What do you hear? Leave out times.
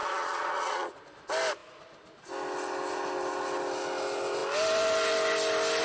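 A steam locomotive's chime whistle blows two long blasts with a short toot between them.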